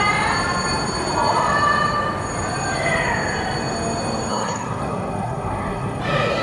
Moabit, Berlin, Germany - Penalty Shootout screams, Champions League final, Bayern Munich v Chelsea
Fans caught up in the atmosphere of the match while watching it on TV a couple of buildings distant. Obviously Bayern supporters, it all goes wrong when Chelsea win (maybe around 4'20" in). Even the soundscape sounds disappointed. Some of the longer gaps between events have been edited, so it's not quite real time.
19 May 2012